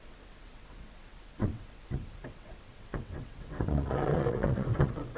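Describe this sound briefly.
A Giyo GF04 floor pump knocking and rattling against the velomobile's tail shell as it is unclipped from its brace and pulled out. First a few separate knocks.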